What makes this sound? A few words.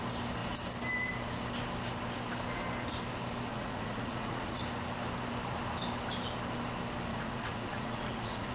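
ambience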